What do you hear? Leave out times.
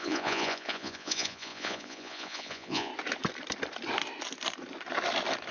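Climbing hardware being handled: metal carabiners and clips clinking, with rope and gear rustling and scraping in quick irregular bursts.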